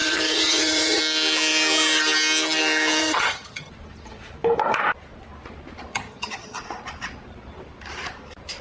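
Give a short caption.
Industrial wood planer running and planing pine boards, a steady mechanical whine under the hiss of the cutters, with two brief dips.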